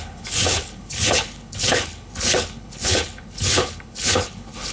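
Chef's knife cutting through cabbage leaves on a cutting board, a steady rhythm of about eight strokes, a little under two a second, each a crisp crunch through the leaves.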